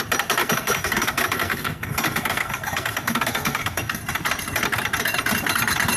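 Wooden roller coaster train climbing the chain lift hill, its anti-rollback dogs clacking rapidly and evenly over the ratchet strip, with the rattle of the lift chain underneath.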